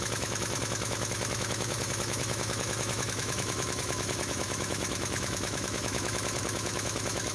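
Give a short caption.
Model V-twin vacuum (flame-licker) engine running steadily, its intake valves sucking the flames in with a fast, even popping. The popping comes from the valve-spring tension being set just right.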